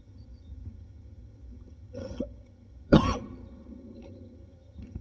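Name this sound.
cough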